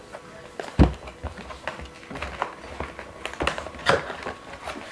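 A product box handled in the hands: scattered light taps, knocks and rubbing of the packaging, with a louder knock about a second in.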